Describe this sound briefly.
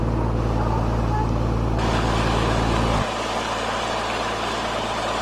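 Boat engine running steadily, with water and wind noise around the hull.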